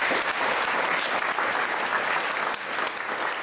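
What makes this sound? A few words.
applause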